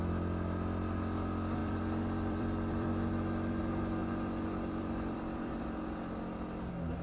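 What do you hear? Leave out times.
Kymco Quannon 125 motorcycle's 125 cc engine running at steady road speed, heard from the rider's helmet.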